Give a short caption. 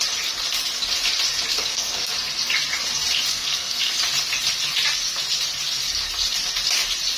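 Fresh-cut potato chips deep-frying in hot oil in a wok.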